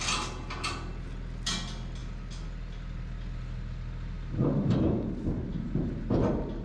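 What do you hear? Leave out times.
Pickup truck engine idling in a steady low hum, with scattered metallic clanks and knocks from gear being handled at the trailer.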